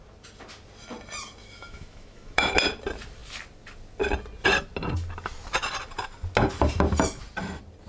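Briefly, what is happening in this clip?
Dishes clinking and knocking as fried rice is packed into a small bowl with a wooden spatula and the bowl is turned out onto a ceramic plate: a series of sharp clinks and knocks, several ringing briefly.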